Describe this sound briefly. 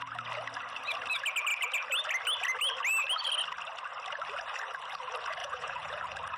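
Steady trickling, running water.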